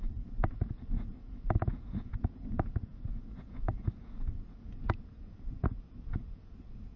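Walking on stone paving, heard through a body-worn action camera's microphone: a steady low rumble of wind and movement, with a sharp knock about once half a second in step with the stride, one louder knock a little past halfway.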